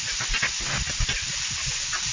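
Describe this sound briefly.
Diced vegetables sizzling in a frying pan while being stirred with a spatula, the steady hiss of frying broken by frequent scraping and tapping clicks.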